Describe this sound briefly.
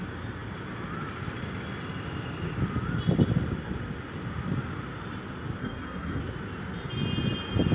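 Road traffic noise from a jammed city street, with vehicle horns.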